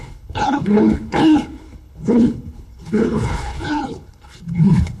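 Walruses vocalizing: a series of short, pitched calls that bend up and down in pitch, about seven in quick succession with brief pauses between.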